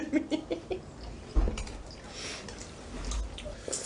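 Wet eating sounds: a person slurping and chewing soup from the stew, with a dull knock about one and a half seconds in.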